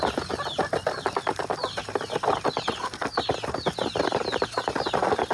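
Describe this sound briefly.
Farmyard fowl feeding: Muscovy ducks' bills pecking and rattling fast in feed in a plastic tub, a dense run of clicks, with clucking and short calls from the flock.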